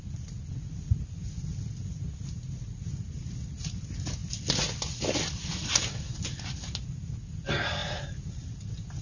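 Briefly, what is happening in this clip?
Wood campfire crackling, with many scattered sharp pops and snaps.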